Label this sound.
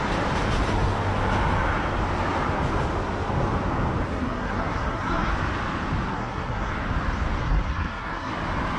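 ambient noise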